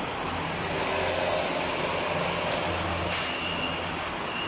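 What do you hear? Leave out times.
MRT train at the platform with a steady low rumble and station noise.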